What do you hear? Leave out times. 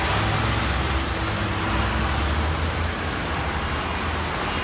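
Farm tractors' diesel engines running as the tractors drive past one after another on a wet road: a steady low rumble with tyre hiss.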